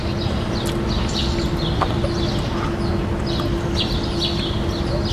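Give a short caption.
Small birds chirping in quick repeated short calls, over a steady low hum and low outdoor background noise.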